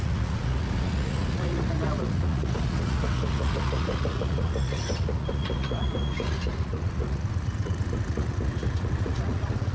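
Street traffic with small motorbike engines running close by: a steady low engine hum, with a fast, even puttering pulse through the middle and toward the end, over background voices.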